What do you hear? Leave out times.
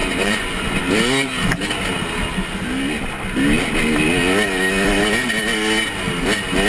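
KTM 250 EXC enduro motorcycle engine under way.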